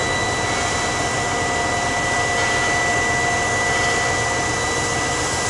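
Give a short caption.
Steady hissing rush from a South Maitland Railways 10 class steam tank locomotive standing in steam, mixed with the running of a truck-mounted hydraulic crane lifting coal.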